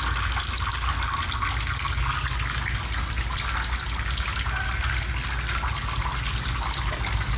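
Water running and splashing steadily into an eel-rearing tank, over a steady low hum.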